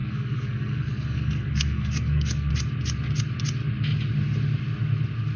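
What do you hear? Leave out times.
Steady low machine hum.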